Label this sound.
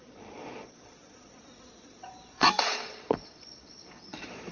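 airgun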